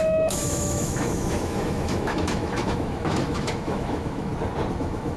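Inside a 1950 Nippon Sharyo-built Nagasaki Electric Tramway Series 202 tram with Mitsubishi resistor control: a steady buzzer-like tone cuts off about half a second in, followed by a brief hiss. Then comes the tram's running rumble with scattered clicks from the wheels on the rails.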